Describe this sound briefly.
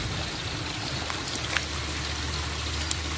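Water pouring steadily from metal spouts of a public spring into a stone trough, a constant splashing hiss.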